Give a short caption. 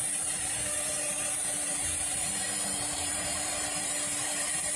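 Three-spindle CNC router running steadily with a high whine as its bits engrave a board.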